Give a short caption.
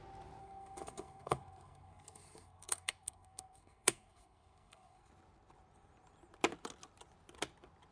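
Irregular sharp clicks and knocks from a tractor's air cleaner housing as its filter elements are seated and its cap is fitted and latched shut, about nine in all.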